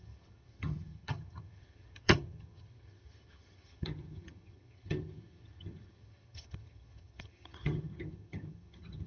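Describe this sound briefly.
Irregular clicks and knocks from hands working a tumble dryer's door and cabinet.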